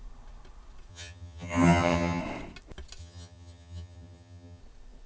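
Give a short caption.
Small plastic model parts being handled and fitted together, giving faint scattered clicks and taps.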